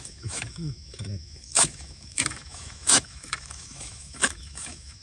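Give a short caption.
A long-handled digging spade striking down into soil and roots around a wild bamboo shoot.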